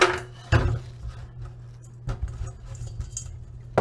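Hammer striking a dry coconut in a metal colander in a steel sink, cracking its shell: a few sharp knocks with a metallic clatter, spaced over the seconds, the loudest pair near the end.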